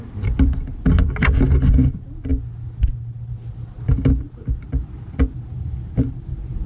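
Low rumble inside a moving cable car gondola cabin, with a run of clicks and knocks and one sharp click about three seconds in.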